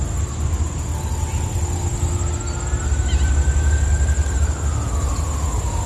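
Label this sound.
siren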